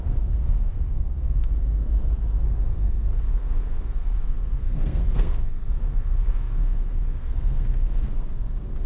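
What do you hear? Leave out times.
Inside a highway coach on the move: steady low rumble of the engine and road with a hiss of tyres on the wet road.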